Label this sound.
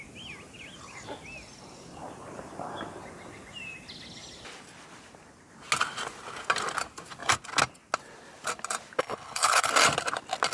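camp stove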